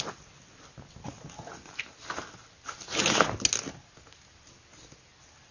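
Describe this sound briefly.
An army tent's fabric wall flap and clear plastic window sheeting rustling and crinkling as they are rolled up and handled.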